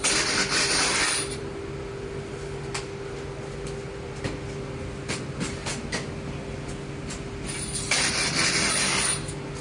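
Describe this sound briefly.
Bakery machinery running with a steady hum and a constant tone, with scattered clicks and knocks of work.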